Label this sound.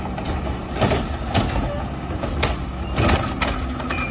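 garbage truck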